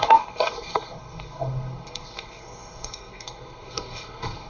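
One sharp click about a third of a second in, then a few faint scattered clicks and ticks from a computer mouse and keyboard being worked at a desk.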